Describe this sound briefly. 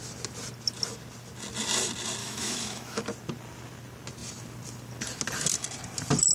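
A cat playing with dangled toys in a cardboard box: light scratching, rustling and tapping of paws and toys on cardboard and card.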